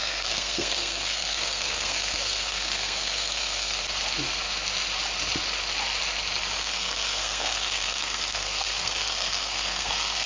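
Masala-marinated chicken pieces sizzling steadily in a little oil on a hot black pan, searing until charred in spots, with a few faint clicks.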